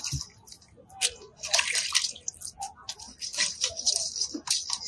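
Hands washing cut crab pieces in a metal bowl of water: irregular sloshing and splashing with small clicks and knocks.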